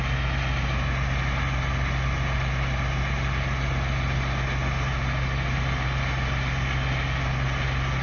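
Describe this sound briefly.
A heavy engine running steadily at an unchanging pitch, a constant low drone with no revving or breaks.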